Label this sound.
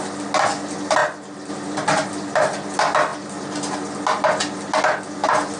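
scissors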